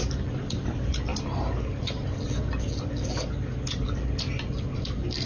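Eating rice and curry by hand from ceramic plates: fingers squishing and mixing the food, with light, irregular clicks against the plates and chewing.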